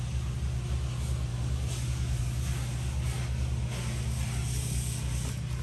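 An engine idling steadily: a low, even rumble.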